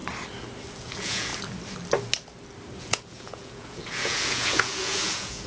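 A plastic fork scraping and digging through food in a takeout bowl, with a few sharp clicks as it knocks against the container.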